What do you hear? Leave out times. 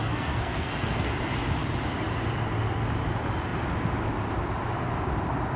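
Steady low rumble of distant engine noise.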